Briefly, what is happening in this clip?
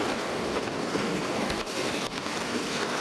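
Ridable live-steam Shay locomotive running along the track: a steady rushing hiss with fast, fine ticking throughout, the mix of its exhaust and running gear with wheels on the rails.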